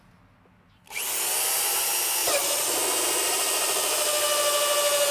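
Drill fitted with a 1½-inch hole saw starting about a second in and cutting a hole through the plastic wall of a drywell tank, running steadily at full speed.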